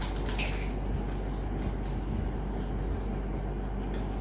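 A mouthful of crisp pani puri being crunched and chewed: a cluster of sharp crackles in the first second, then smaller ones scattered after, over a steady low hum.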